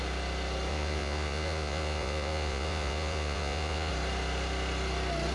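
The NorthStar 37-ton log splitter's small gas engine runs steadily under hydraulic load while its wedge is driven along the beam. The engine note sags briefly near the end.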